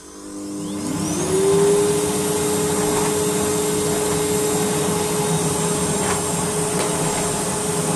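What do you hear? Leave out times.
Hoover Sonix 2100-watt cyclonic cylinder vacuum cleaner switched on and run over a rug.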